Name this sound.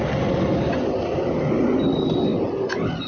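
vehicle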